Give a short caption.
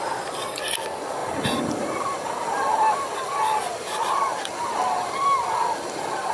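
A migrating flock of common cranes calling in flight overhead: a chorus of many short, overlapping trumpeting calls.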